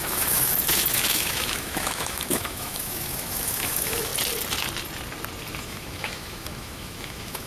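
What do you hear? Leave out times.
Outdoor noise with scattered clicks, crackles and rustles.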